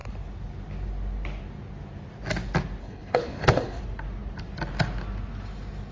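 Sharp plastic clicks and knocks as a DC barrel plug is pulled from one port of a portable power station and pushed into another, in a cluster of about seven over two and a half seconds, over a steady low hum.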